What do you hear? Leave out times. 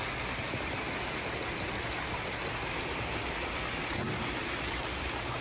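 HO scale model train running on the layout's track, a steady rolling hiss of wheels and motors.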